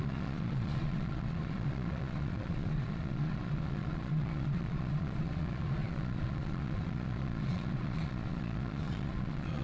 from Middle Yanji Road Station to Anshan Xincun Station, Binaural recording, Zoom H6+ Soundman OKM II